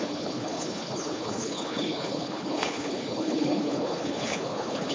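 Outdoor ambience: a steady hiss of background noise with a few faint, short high chirps and occasional light clicks.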